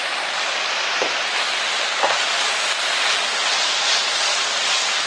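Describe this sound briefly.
Fish cakes and sliced onion sizzling steadily in oil and soy sauce in a frying pan over high heat.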